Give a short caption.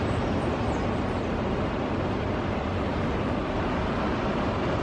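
Steady urban traffic noise: a continuous, even hum of vehicles with no distinct events.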